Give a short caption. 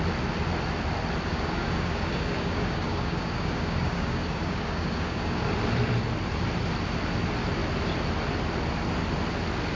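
Vehicle engine running steadily with no revving, along with a constant thin high-pitched whine.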